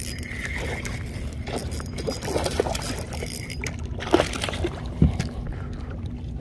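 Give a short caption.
Water splashing and trickling.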